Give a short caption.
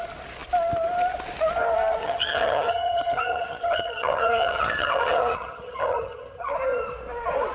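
A pack of rabbit hounds baying in full cry while running a rabbit, with long drawn-out calls overlapping one another.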